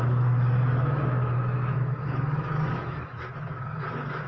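A low, steady engine hum, louder for the first two seconds or so and then easing off.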